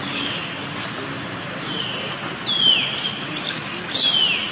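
High-pitched animal calls: short chirps and two squeaks sliding downward in pitch, busiest and loudest in the second half, over a steady outdoor hiss.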